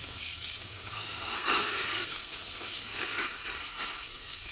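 Garden hose spraying water onto the case of a Turbo 400 transmission: a steady hissing spray with splashing that swells a couple of times as the stream moves over the metal, rinsing grime off the case.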